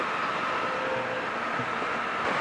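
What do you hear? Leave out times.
Wind rush and engine noise of a KTM 390 Adventure riding at speed, with wind on the microphone.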